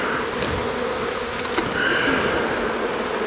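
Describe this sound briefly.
Honey bees buzzing around an opened hive: a steady hum of many bees.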